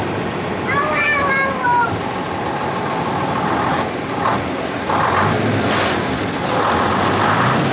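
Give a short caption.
An AEC six-wheel lorry's diesel engine running as it drives slowly past, with several short sharp hisses along the way, over people talking.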